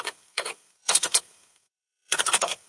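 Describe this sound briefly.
Computer keyboard typing: quick runs of key clicks broken by short pauses.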